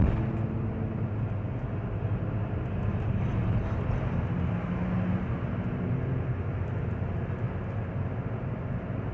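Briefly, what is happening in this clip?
Car engine and road noise from inside a moving car.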